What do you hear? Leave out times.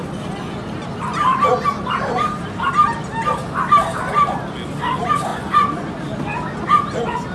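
A small dog yapping: short, sharp, high-pitched barks in quick runs of several, over and over, with brief pauses between runs.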